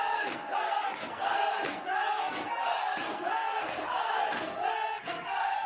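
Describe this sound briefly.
A crowd of men chanting a noha in unison while beating their chests in matam.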